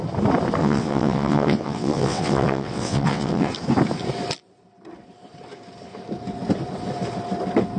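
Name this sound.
boat engine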